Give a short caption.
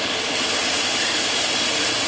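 Eurocopter EC135 helicopter's twin turboshaft engines running at ground idle with the main rotor turning, a steady, unchanging turbine whine.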